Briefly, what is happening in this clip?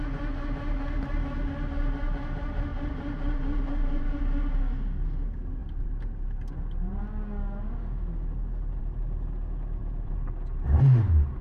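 A car engine idling with a steady low rumble, heard from inside a waiting car.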